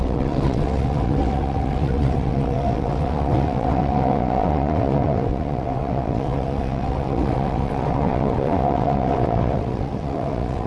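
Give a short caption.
Inside a Kawasaki-Sifang C151B metro carriage under way: the steady rumble of wheels and running gear on the rails.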